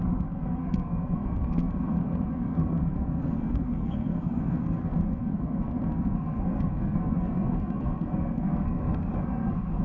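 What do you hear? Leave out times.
Steady wind rush and road rumble on a Cycliq bicycle camera's microphone while the bike is ridden along the road, with the deep rumble loudest.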